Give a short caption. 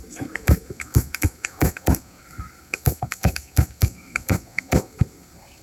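Stylus tip tapping on a tablet's glass screen while writing by hand.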